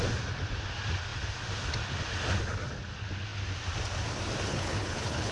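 Rushing whitewater rapids under steady wind buffeting on an action camera's microphone, with a heavy, constant low rumble.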